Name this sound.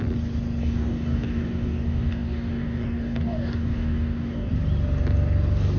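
motor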